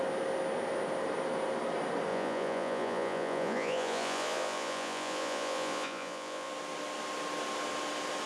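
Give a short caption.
Table-mounted router spinning an Encore 9346 adjustable rail-and-stile cutter while a wooden strip is fed past it to cut the profile.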